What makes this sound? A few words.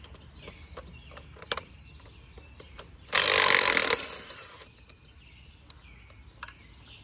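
impact driver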